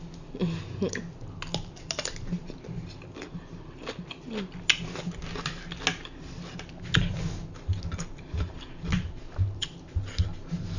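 Close-miked eating sounds: irregular small clicks and crackles of cooked lobster shell being picked apart by hand, mixed with chewing and wet mouth sounds.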